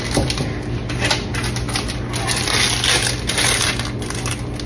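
Clear plastic treat bags crinkling and rustling as they are handled, with sharper crackles now and then.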